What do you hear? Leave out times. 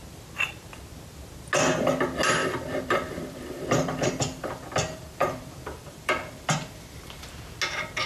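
Metal parts of a home oil press being handled and fitted together: the pressing chamber, rod and heater ring clicking, scraping and clacking as they are slid and twisted into place.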